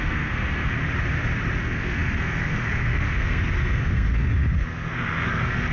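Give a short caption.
Small aluminium boat's outboard motor speeding up.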